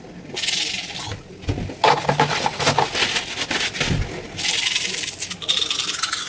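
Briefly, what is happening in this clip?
Manual toothbrush scrubbing back and forth over teeth fitted with metal braces: a rapid scrubbing hiss in spells broken by short pauses.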